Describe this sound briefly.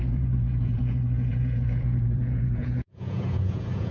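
Boat engine running steadily and loud, with wind and water noise.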